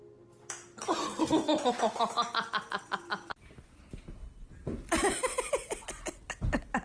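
Laughter in quick repeated bursts, twice: a run of a few seconds starting about half a second in, then after a short gap a second run past the middle.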